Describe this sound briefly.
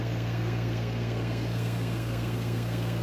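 Rice mill machinery running while paddy is milled: a loud, constant machine drone with a deep steady hum.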